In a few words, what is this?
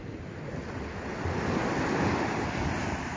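sea waves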